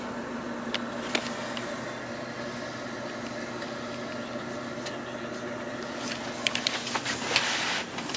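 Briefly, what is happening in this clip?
Steady hum of a Mercedes-Benz E200 running at idle with its air conditioning on, heard from inside the cabin.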